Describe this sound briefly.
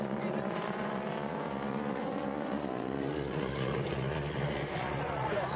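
Two Boeing Stearman biplanes' radial engines droning together in a display pass.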